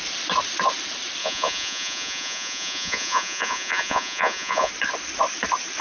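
Spinach and Marsala sauce cooking in hot skillets while a spatula and tongs stir it: irregular light clicks and taps against the pans over a faint steady sizzle.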